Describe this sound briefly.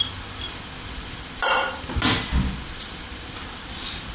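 A metal ladle stirring a large pot of cooked biryani rice: soft squishing of the rice with a series of sharp clinks and scrapes of the ladle against the metal pot.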